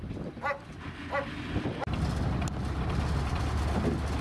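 A dog barks three times, a little over half a second apart. About halfway through, the steady low running of a dump truck's engine takes over close by.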